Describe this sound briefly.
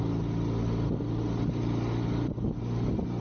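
Benelli 502C motorcycle's 500 cc parallel-twin engine running at a steady cruise.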